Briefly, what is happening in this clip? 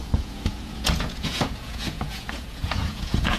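PVC rubber boots handled and moved about on a wooden board: a run of irregular knocks and taps with some rubbing.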